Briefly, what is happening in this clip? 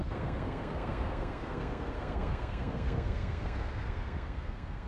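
Sea waves surging and breaking against the boulders of a rock jetty, a steady rushing wash, with wind buffeting the microphone.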